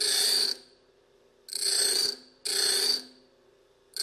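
Bench grinder wheel grinding the dull point of a half-inch twist drill bit in short passes: three bursts of grinding, each under a second, with a fourth starting near the end, over the steady hum of the running grinder. This is the rough grind that brings the damaged point back to shape.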